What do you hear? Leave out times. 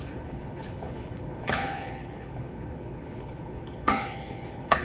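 Perforated stainless steel skimmer clinking against a stainless steel pot about a dozen times, each clink with a short metallic ring, while a doughnut fries in hot oil with a steady sizzle.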